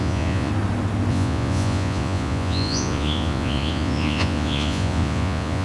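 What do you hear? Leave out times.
Birds chirping over a steady low drone.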